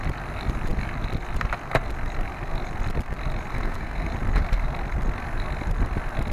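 Wind noise on the microphone of a camera on a moving bicycle, mixed with road noise, with a couple of short clicks a little after one and a half seconds in.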